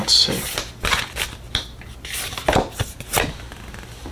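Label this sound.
playing cards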